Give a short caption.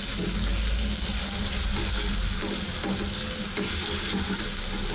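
Black mustard seeds and garlic-chilli paste sizzling in hot oil in a small tempering pan, stirred with a spoon that scrapes against the pan. A few sharp ticks stand out over the steady sizzle.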